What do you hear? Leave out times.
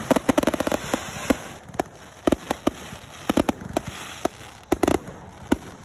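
Aerial fireworks display: shells bursting one after another in an irregular barrage of sharp bangs, with crackling between the reports.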